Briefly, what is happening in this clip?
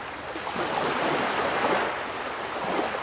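Surf on a sandy shore: waves breaking and washing up the beach.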